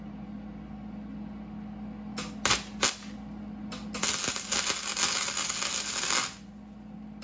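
Electric welding arc crackling and sputtering: a few brief starts around two and a half seconds in, then a steady crackle for about two seconds that cuts off. A low steady hum runs underneath.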